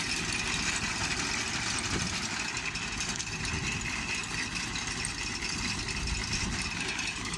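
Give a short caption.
Tractor engine running steadily while its front-mounted wheat reaper cuts the standing crop, with a faint high mechanical whine over the engine.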